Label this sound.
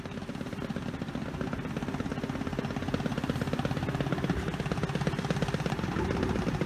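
amphibious machine engine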